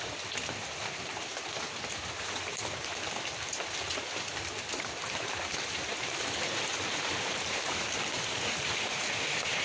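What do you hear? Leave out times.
Water drops pattering steadily on leaves and the pond surface, with many sharp ticks.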